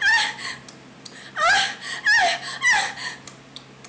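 A woman giving about five short, high-pitched, wavering vocal cries, mimicking moans of sexual pleasure.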